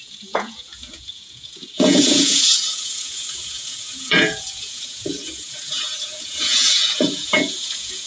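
Soya chunks and potatoes going into hot oil in a metal cooking pot: a sudden loud sizzle about two seconds in that settles to a steady sizzle, while a wooden spoon knocks and scrapes against the pot several times.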